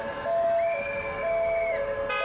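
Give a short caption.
A large vehicle's engine running steadily in traffic.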